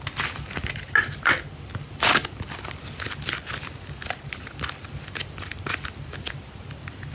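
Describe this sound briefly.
Plastic slime containers and a small plastic toy bottle handled by hand: scattered crinkling and rustling with many small clicks, and a few sharper clicks.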